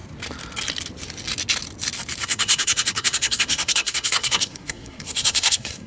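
Small piece of 150-grit sandpaper rubbed by hand over a scooter's painted metal frame tube in quick back-and-forth scratchy strokes, busiest from about two to five seconds in.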